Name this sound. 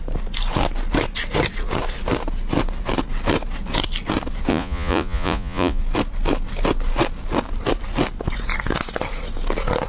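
ice chewing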